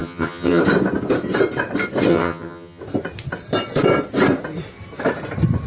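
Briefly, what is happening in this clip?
Hollow clay bricks clinking and knocking against one another and the ground as they are set down and fitted into a row, in irregular clusters of sharp clinks with short pauses.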